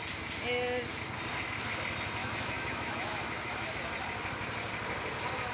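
An engine running steadily at idle, a low even pulsing hum with a constant high whine over it.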